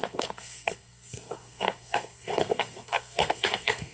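Irregular light taps and clicks, about a dozen, as a small toy figure is handled and tapped along a wooden surface.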